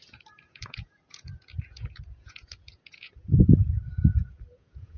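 Footsteps and handling noise of a phone carried while walking across paving: scattered light clicks and soft low thuds, with a louder low rumble about three and a half seconds in.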